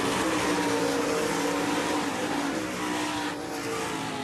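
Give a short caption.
A field of dirt modified race cars running laps on a dirt oval.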